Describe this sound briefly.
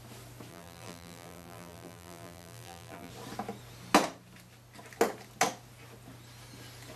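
Handling sounds at a workbench while a polishing cloth is wiped over a hollowbody guitar's lacquered top.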